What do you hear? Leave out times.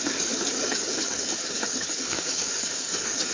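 Steady rushing hiss of a train under way behind a GWR Manor-class steam locomotive, heard from a carriage window just behind the engine. Faint ticks come and go, but no distinct exhaust beats stand out.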